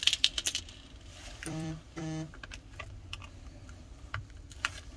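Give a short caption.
Small parts of an opened smartphone being handled.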